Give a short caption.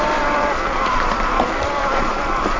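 Electric mountain bike's drive motor whining steadily under heavy load on a steep climb, a sign that the motor is straining.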